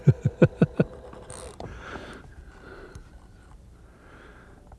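A quick run of five sharp, evenly spaced thumps within about a second, then faint low noise.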